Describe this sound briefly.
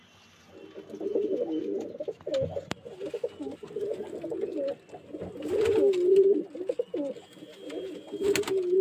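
Domestic pigeons of the Jammu breed cooing in their loft, in runs of low, wavering coos.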